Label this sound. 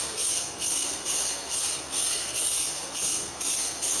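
robot motor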